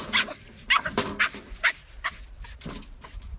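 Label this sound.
cat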